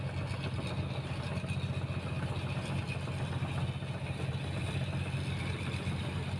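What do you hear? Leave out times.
New Holland 1545 combine harvester's diesel engine running steadily as the machine travels along the road, a loud, even low drone.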